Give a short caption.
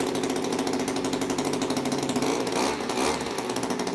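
Brand-new 38 cc Zenoah G38 two-stroke model-aircraft engine running with its propeller on its first test run.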